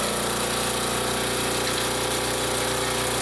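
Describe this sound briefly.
A multi-blade shredder/grinder machine running steadily with a loud, even machine drone.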